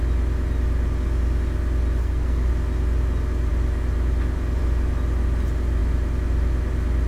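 Steady low hum, even throughout, with no other events.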